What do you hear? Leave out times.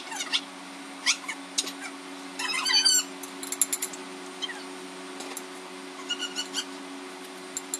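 Metal spoons clinking and scraping against ceramic bowls now and then, over a steady low hum.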